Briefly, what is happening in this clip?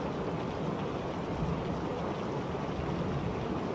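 Steady rushing-water noise, an even unbroken wash with no separate drops or changes: the background sound layer of a subliminal audio track.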